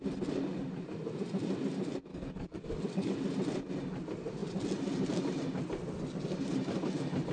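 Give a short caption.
ÖBB Railjet express train, hauled by an electric locomotive, passing close by: loud steady wheel-on-rail noise with a few sharp clicks.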